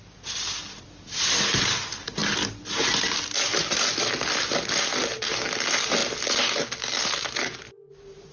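Hands pressing and squeezing thick slime: dense, rapid wet crackling and clicking, quieter after a cut about seven and a half seconds in.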